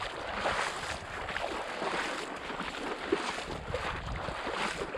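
A person wading in waders through shallow marsh water and grass, legs sloshing and splashing in an uneven rhythm, with wind rumbling on the microphone.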